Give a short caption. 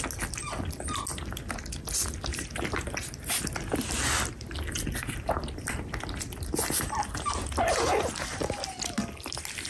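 Shiba Inu puppies eating soft mushy food from a steel feeding pan: a quiet, constant run of wet smacks and small clicks.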